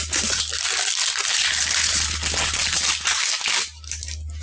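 Clear plastic wrapper of a mung bean moon cake crinkling and tearing as it is opened by hand, in quick dense crackles that stop about four seconds in, with one short crackle near the end.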